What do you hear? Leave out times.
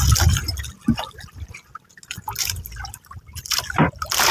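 Sea water sloshing and splashing against the side of a small wooden boat in irregular surges, with a few short clicks in between.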